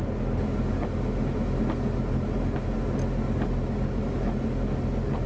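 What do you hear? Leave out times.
A vehicle engine running steadily at one unchanging pitch, under a loud rushing of blizzard wind.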